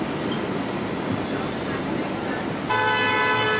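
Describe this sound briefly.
Steady, dense background rumble.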